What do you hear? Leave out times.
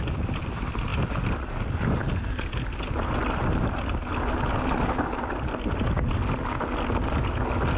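Wind buffeting the camera microphone and knobby tyres rolling over the dirt trail as a mountain bike descends at speed, with a few scattered clicks and rattles.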